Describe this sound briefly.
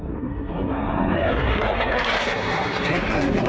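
Fighter jet flying low past, a continuous deep rumbling engine noise.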